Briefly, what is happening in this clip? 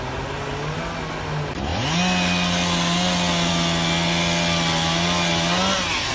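Portable band sawmill running.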